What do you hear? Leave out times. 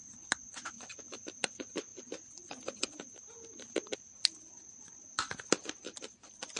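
Half-roasted grey clay being crushed and crumbled in the fingers: a long, irregular run of sharp crunches and dry crackles.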